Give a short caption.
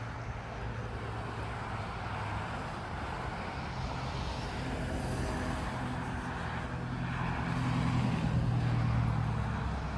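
Road traffic on an adjacent two-lane road.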